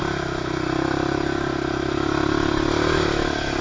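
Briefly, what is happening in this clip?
ATV engine running as the quad rides over a rough, muddy trail, with the racks and body plastics clattering over bumps.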